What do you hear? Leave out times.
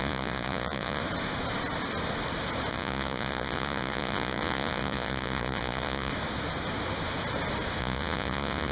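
Whitewater rushing steadily over a standing wave in a concrete artificial whitewater channel.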